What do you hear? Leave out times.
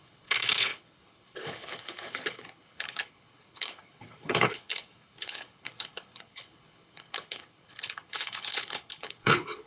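Hands handling test leads, crocodile clips and a crumpled piece of metal foil on a workbench.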